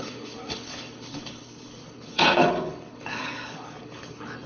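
Kitchenware being handled: a single loud clatter about two seconds in that rings briefly, amid faint shuffling and knocking.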